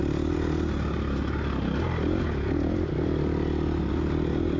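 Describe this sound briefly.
Gas Gas EX250F dirt bike's 250 cc four-stroke single-cylinder engine running steadily under load.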